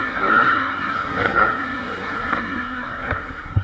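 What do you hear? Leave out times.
Motocross bike engine heard from on board, revving up and down again and again as the rider accelerates, shifts and backs off through the corners. A few sharp knocks come through along the way.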